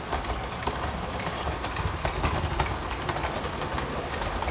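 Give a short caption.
Model railway steam locomotive and its train running on the layout's track: a stream of small irregular clicks from the wheels passing over rail joints and turnouts, over a low steady rumble.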